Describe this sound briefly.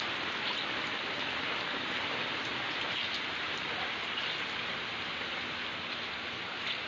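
Rain falling steadily on concrete paving, grass and plants, a constant hiss with scattered louder drops.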